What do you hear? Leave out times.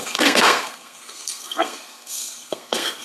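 Mouth sounds of eating: noodles slurped in bursts.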